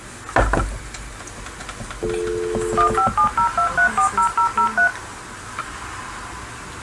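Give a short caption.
Landline telephone.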